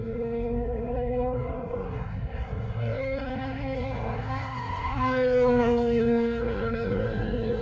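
Uproar RC airplane's motor and propeller whining steadily overhead. The pitch rises a little, then falls about five to six seconds in, where it is loudest, as the plane passes.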